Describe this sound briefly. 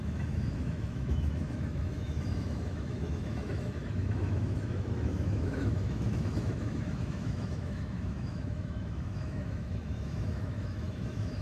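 Intermodal freight train cars rolling past: a steady, loud rumble of steel wheels on the rails with some clickety-clack.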